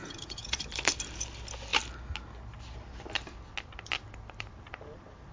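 Metal chain necklace with textured metal plates clinking and jingling lightly as it is handled and hung up, a cluster of small clicks in the first two seconds, then scattered ticks.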